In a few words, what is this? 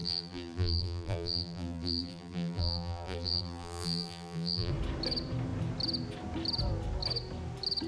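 cricket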